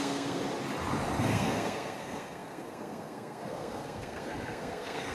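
Sea waves washing on the shore with wind buffeting the microphone; the surf swells about a second in and again near the end.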